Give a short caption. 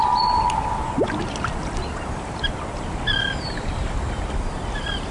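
Outdoor nature sound.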